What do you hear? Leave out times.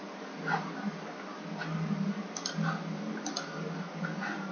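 Computer mouse button clicking: about a dozen faint, irregularly spaced clicks over a steady low hum.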